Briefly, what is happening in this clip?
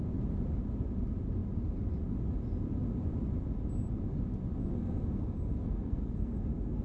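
Cabin noise of an Airbus A320-family jet airliner taxiing: the engines at low power make a steady low rumble, with a faint steady whine over it.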